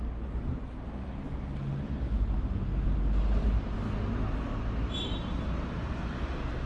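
Road traffic ambience: cars moving and idling along a terminal kerb, over a deep steady rumble, with a brief high-pitched chirp about four and a half seconds in.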